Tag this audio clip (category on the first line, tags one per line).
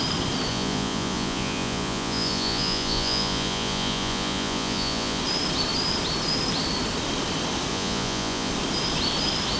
Soundscapes > Nature
alice-holt-forest
data-to-sound
modified-soundscape
natural-soundscape
raspberry-pi
soundscape